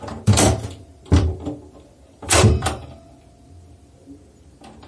Lock - Unlock
locking and unlocking a door
key, door, keys, unlocking, lock, locking, unlock